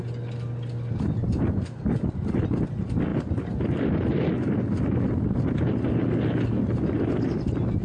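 Yacht halyards and rigging clinking and knocking irregularly against aluminium masts in the wind, many sharp taps over a low wind rumble on the microphone. A steady low hum sounds under it for about the first second.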